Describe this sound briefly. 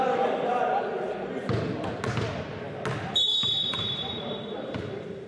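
Basketball game sounds echoing in a gym: the ball bouncing on the court, short high sneaker squeaks, and players' voices.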